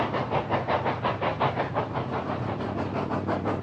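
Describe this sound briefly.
Narrow-gauge steam locomotive working a train, its exhaust chuffing in a quick, even rhythm, with steam hiss and rolling cars.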